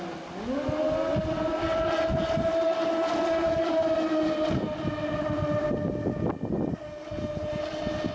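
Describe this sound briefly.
Large RC speedboat's twin brushless electric motors whining at speed, with water and wind noise beneath.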